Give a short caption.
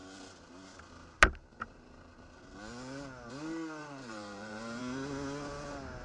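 Dirt bike engine revving up and falling back again and again as the rider accelerates and backs off over rough ground.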